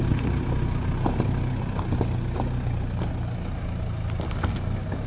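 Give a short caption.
Off-road SUVs crawling slowly up a rocky dirt track: engines running low and steady, with scattered clicks of loose stones under the tyres.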